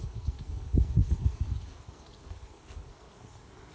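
Irregular low thumps and rumble on a handheld phone's microphone as the person filming moves towards the paintings. The thumps die away about halfway through, leaving only faint light ticks.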